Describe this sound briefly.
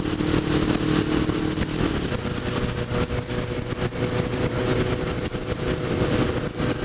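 Motorcycle engine running at road speed.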